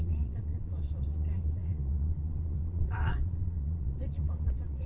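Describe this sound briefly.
Steady low rumble of a car driving, heard from inside the cabin, with quiet voices talking over it.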